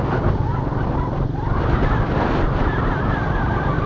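Honda Astrea Star four-stroke underbone motorcycle running while riding along a street, with wind rumbling on the microphone. A thin wavering whine sits over it in the second half.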